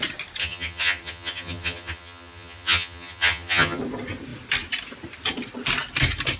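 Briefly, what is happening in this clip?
A dog's claws clicking and scrabbling on a tiled floor as it moves and lunges around a cat. The clicks come in quick, irregular clusters.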